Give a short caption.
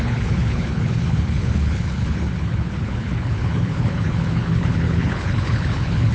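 A vehicle's engine running steadily, heard from inside the vehicle, a low rumble under an even hiss.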